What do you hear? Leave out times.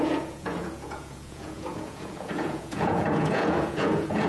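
Stainless-steel camp kitchen box being unfolded by hand: its metal legs and frame clank and rattle.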